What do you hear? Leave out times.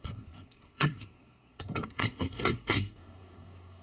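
Ceramic lid and box clinking.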